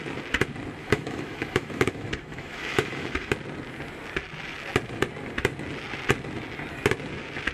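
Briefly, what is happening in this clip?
Aerial firework shells bursting in an irregular barrage.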